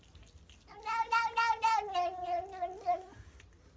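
Domestic cat giving one long meow of about two seconds, starting about a second in; it pulses at first, then sinks slightly in pitch before stopping.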